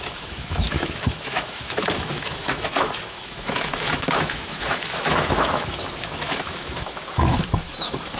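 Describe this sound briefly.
Asian small-clawed otters scrabbling at and tearing into a cardboard box, with irregular knocks, scrapes and rustles of the cardboard and scattered short high-pitched chirps.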